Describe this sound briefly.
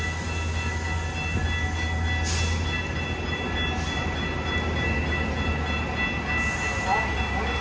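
A Metra bilevel commuter train rolling along the platform and pulling away.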